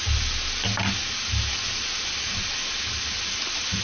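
Chicken frying in a skillet, a steady sizzling hiss. Over it come a few dull knocks and one sharp clack about a second in, from bowls and a knife handled on the counter.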